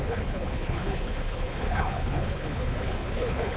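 People talking in short bursts over a steady low rumble of vehicle noise.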